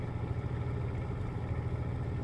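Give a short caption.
A boat's engine running steadily under way, a constant low drone with no change in speed.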